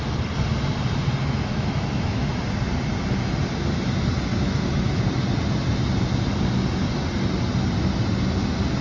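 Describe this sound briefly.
Boeing 747 freighter's jet engines running at taxi power as it rolls along the taxiway: a steady rush of engine noise with a faint high whine.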